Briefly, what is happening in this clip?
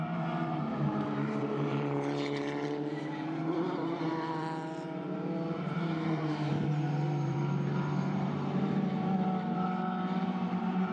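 Several racing cars' engines running hard as they drive past around the circuit, the pitch rising and falling as they accelerate and shift gear.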